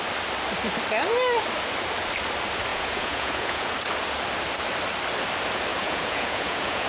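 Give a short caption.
Shallow creek running steadily over a gravel and stone bed, a continuous rushing of water.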